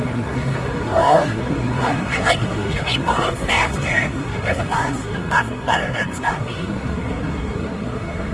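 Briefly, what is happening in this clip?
Steady road and engine rumble heard inside the cabin of a moving car, with a voice coming and going over it.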